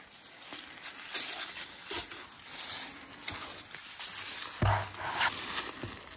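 Footsteps crunching and rustling through dry brush and debris, with a sharp knock about four and a half seconds in.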